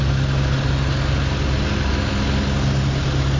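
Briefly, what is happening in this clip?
Semi-truck diesel engine running at a steady idle.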